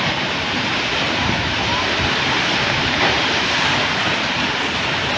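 Super typhoon wind blowing hard and steadily with driving rain, a dense unbroken rush of noise.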